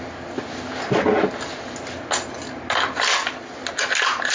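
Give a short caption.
WE-Tech XM177 gas blowback airsoft rifle. First comes a string of sharp clicks and snaps.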